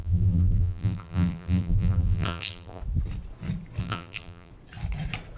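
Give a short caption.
A flat, non-serrated kitchen knife sliding down cooked ears of corn, cutting the kernels off in repeated short scraping strokes, with taps of the blade on the cutting board.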